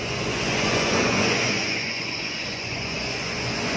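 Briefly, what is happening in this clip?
Large tour bus passing close on a wet road.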